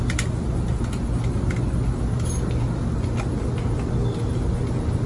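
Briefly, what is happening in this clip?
Scattered small clicks and rattles of grill parts being handled during assembly, over a steady low hum.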